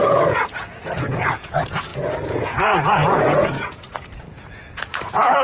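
Two huskies play-wrestling, growling and barking at each other in about four bursts. The loudest bursts come about two and a half seconds in and near the end.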